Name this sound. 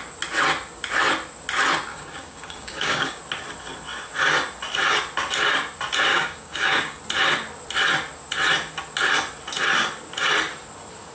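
file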